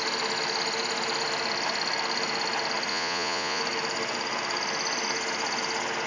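Milling machine running, its 3/8-inch end mill feeding straight down to cut a keyway into the bore of a metal spur gear: a steady hum with a high whine over it, easing slightly near the end.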